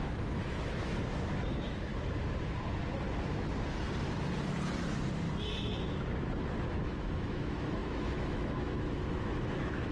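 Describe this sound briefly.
Street noise on a rainy walk.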